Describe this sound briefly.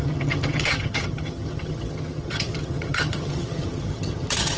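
Scattered sharp clicks and light metallic taps of a screwdriver backing screws out of an LCD monitor's sheet-metal board shield, with the tool and screws knocking on the metal chassis. A low steady hum lies underneath.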